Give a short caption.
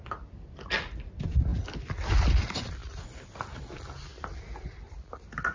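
Jack Russell terrier nosing through grass.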